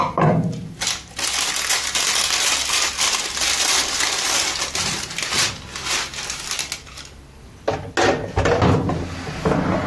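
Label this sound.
parchment paper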